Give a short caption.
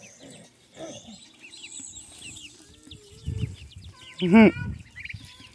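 A flock of young chickens making soft, short, high peeping calls and quiet clucks throughout.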